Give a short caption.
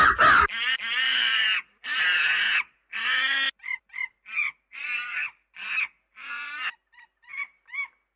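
Monkey calls: a fast, loud run of pulsed chattering cries.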